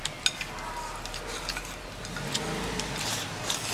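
Chopsticks clicking and scraping against a rice bowl as rice is shoveled into the mouth, with a few sharp clicks in the first second or two.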